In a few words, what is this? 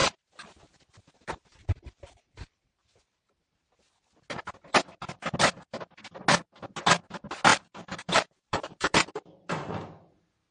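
impact driver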